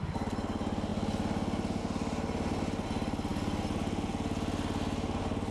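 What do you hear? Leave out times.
Woodland Mills HM130 portable bandsaw mill's gasoline engine running steadily.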